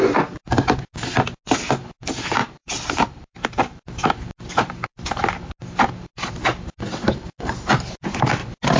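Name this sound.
water pouring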